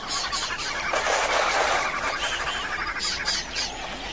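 Wild birds calling: a scatter of short, high chirps and whistled notes, and a buzzy rattling call that starts about a second in and lasts roughly two seconds. Faint.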